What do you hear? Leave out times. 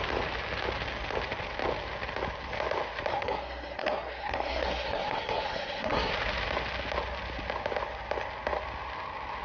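Fireworks display going off.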